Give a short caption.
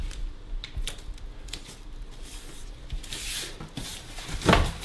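Plastic masking film and tape being rubbed and pressed down by hand over a dishwasher door: rustling and scuffing of the plastic.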